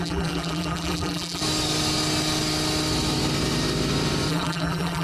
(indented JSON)
{
  "title": "Honey Hive, Bentonville, Arkansas, USA - Honey Hive",
  "date": "2022-04-23 11:31:00",
  "description": "Construction as heard outside the Honey Hive.",
  "latitude": "36.38",
  "longitude": "-94.21",
  "altitude": "393",
  "timezone": "America/Chicago"
}